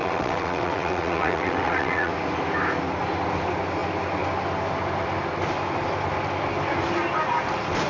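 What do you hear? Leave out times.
Bus interior while driving: the engine and the road noise run steadily, with a low hum and a few held whining tones, and voices are faintly heard in the background.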